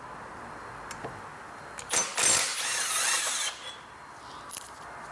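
A power tool running briefly about two seconds in, loosening one of the swing-arm mount Allen bolts on the scooter, with a sharp metal clack as it starts; steady low workshop noise before and after.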